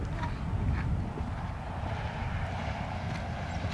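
Wind rumbling on the microphone: a steady, low, uneven rumble.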